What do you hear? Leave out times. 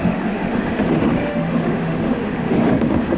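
Electric train heard from inside the carriage, wheels rumbling and clicking over the rail joints.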